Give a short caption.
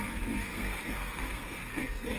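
Enduro dirt bike engine heard from an onboard camera, revving up and falling back over and over as the rider accelerates and backs off along the track.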